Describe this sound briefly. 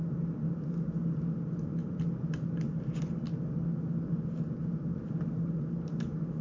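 Scattered small clicks and scrapes of fingers handling an FPV drone's plastic frame and small parts, over a steady low hum.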